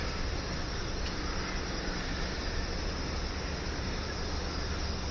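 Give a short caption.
Steady city background noise, mostly a low rumble, with no distinct events standing out.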